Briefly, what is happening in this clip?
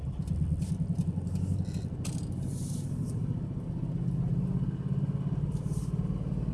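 Car engine and road noise heard from inside the cabin, a steady low rumble.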